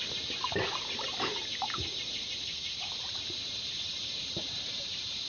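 Steady, high chirring of forest insects, with one sharp knock about half a second in and a few short faint chirps after it.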